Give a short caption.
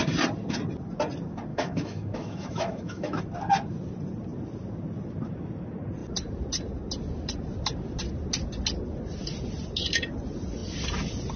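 Firewood sticks knocking and clinking against a small steel tent stove as kindling is handled and fed into it: scattered sharp knocks.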